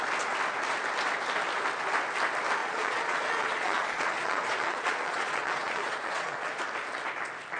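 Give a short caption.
Audience applauding steadily, the dense patter of many hands clapping at once.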